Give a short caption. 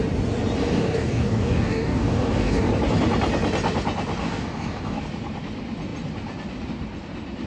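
Double-stack intermodal freight cars rolling past at speed: steady rumble and wheel clickety-clack.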